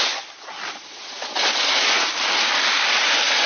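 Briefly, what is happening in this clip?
Snowboard edge scraping and hissing over snow as the rider carves turns.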